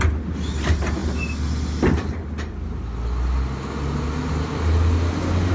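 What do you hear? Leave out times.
Crane Carrier garbage truck's diesel engine idling steadily.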